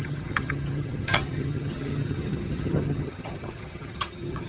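Steady low engine drone, with a few short sharp clicks and knocks from gear being handled and a brief louder swell of the rumble a little past the middle.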